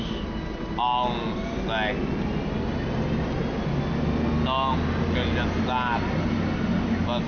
Porto, R. de S. Catarina - beggar
beggar at rua de santa catarina. many beggars, blind fortune sellers and handicaped people on the streets
Oporto, Portugal